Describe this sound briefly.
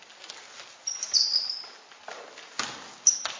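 Basketballs bouncing on an indoor court floor in an irregular run of thuds, with short high squeaks from sneakers scattered between them and a hall echo around them.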